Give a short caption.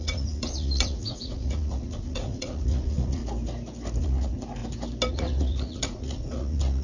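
A spoon stirring a dry mix of rolled oats, flour and brown sugar in a bowl: faint, irregular scraping with light clicks and taps against the bowl.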